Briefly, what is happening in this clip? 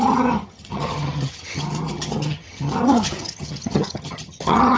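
Dogs growling in play while tugging on a plush toy.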